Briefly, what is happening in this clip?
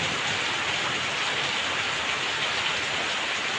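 Heavy downpour: a steady, dense hiss of rain on a tiled roof and wet ground, with runoff streaming off the eaves.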